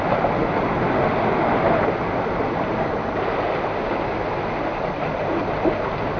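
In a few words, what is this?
waves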